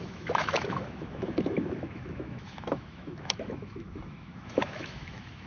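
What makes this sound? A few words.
water splashing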